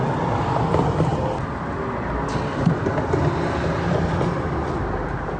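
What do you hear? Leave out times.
Steady traffic noise from a road.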